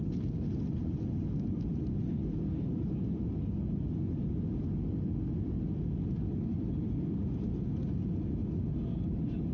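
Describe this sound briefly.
Airliner cabin noise in flight: the steady, low rumble of the engines and the airflow past the fuselage, heard from inside the cabin.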